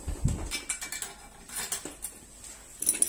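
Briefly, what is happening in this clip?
Metal hinge fittings of a soft-close toilet seat clicking and clinking as they are handled and screwed together, with small metal parts tapping against each other.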